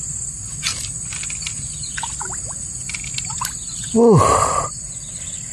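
Steady high insect chirring with a few faint clicks. About four seconds in comes one short, loud call that slides steeply down in pitch.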